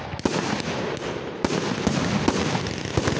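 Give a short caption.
Fireworks display.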